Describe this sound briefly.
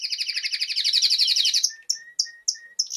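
Budgerigars singing: quick high chirps and fast chattering warbles.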